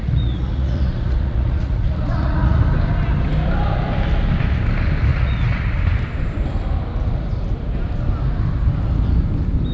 Liuhe Rd., Puli Township, Nantou County - Next to the basketball court
bus station, In the station hall